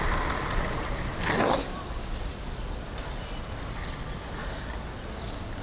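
Inline skates (Powerslide Kronos Reign, 85a wheels) rolling over city asphalt: a steady low road rumble mixed with wind on the microphone and street traffic. A brief wavering pitched sound comes about one and a half seconds in.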